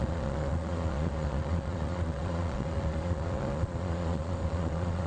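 Steady rush of air around a sailplane's cockpit in flight, heavy in the low end, with a constant high hum running underneath.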